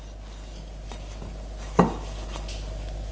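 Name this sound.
knife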